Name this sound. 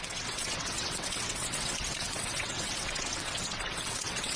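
rain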